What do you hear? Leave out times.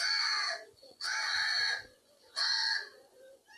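A crow cawing.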